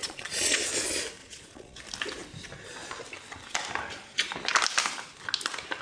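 Eating sounds at the table: people chewing and eating kimchi stew, with short clicks of spoons or chopsticks against the dishes.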